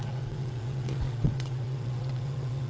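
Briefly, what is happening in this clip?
A steady low motor hum.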